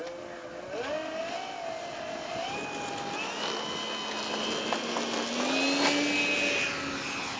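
Radio-controlled P-51 Mustang model's motor and propeller spooling up for a takeoff run: a whine that climbs in pitch in steps over the first few seconds, holds high, and rises once more about six seconds in.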